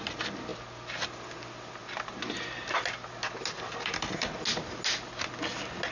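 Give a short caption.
Plastic screen bezel of an Acer Aspire V5-552 laptop being pried off the lid with a plastic spudger.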